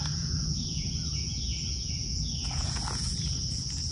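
Steady high-pitched drone of an insect chorus, with a few faint bird calls over it.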